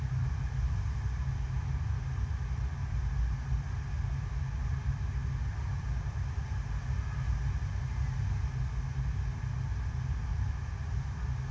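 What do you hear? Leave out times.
Steady low rumble of an indoor artificial surfing wave: pumped water rushing in a thin sheet over the wave surface.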